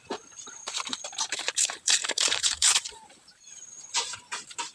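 Paper pages of a small handmade journal rustling and crinkling as they are handled and folded open, with the loudest rustles about two to three seconds in.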